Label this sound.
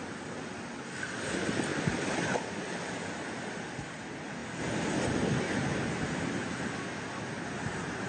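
ocean waves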